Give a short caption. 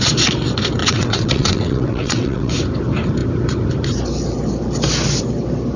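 A folded paper note being unfolded and handled.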